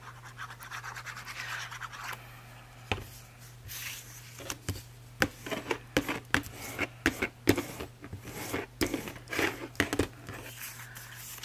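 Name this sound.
paper rubbing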